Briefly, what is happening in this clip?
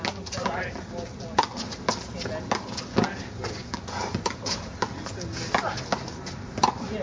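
Rally on a one-wall handball court: a rubber ball smacked by players and off the wall, giving many sharp, irregular cracks, with sneakers scuffing on the court between them.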